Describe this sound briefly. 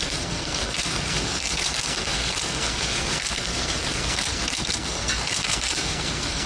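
Theatre audience waiting in a hush: steady rustling with scattered small crackles and clicks.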